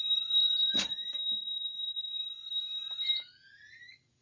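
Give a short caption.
Pyrotronics MTL MultiTone horn working as a single-stroke chime, sounding the Siemens SXL-EX panel's simple zone code.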